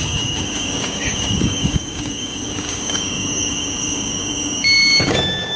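Thameslink electric multiple unit standing at the platform: a steady high-pitched two-tone whine, then a loud door-closing warning beep about four and a half seconds in. A knock follows as the sliding doors shut, then a few short tones at other pitches.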